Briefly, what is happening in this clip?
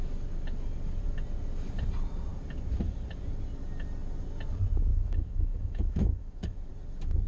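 Car driving at road speed, heard from inside the cabin: a steady low rumble of tyres and engine.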